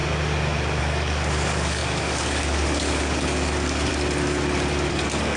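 Steady low outdoor rumble, with faint crackling rustles and small clicks from about one and a half seconds in until near the end.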